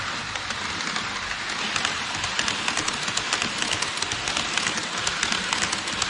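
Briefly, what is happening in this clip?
HO scale model trains running over KATO Unitrack and a model truss bridge: a steady, rapid clicking and rattling of small wheels on the rails and track joints.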